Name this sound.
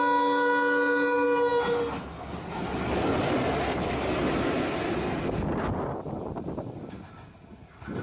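diesel locomotive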